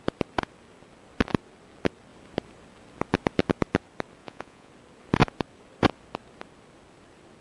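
Steady hiss of static from an FPV drone's analog video link, broken by irregular sharp clicks and crackles. The clicks come in a quick run about three to four seconds in and in another pair of bursts around five and a half to six seconds.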